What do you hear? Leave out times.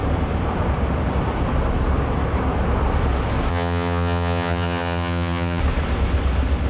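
Concrete mixer truck running steadily while its drum turns and discharges concrete down the chute, a continuous engine drone with the rush of the mix over it.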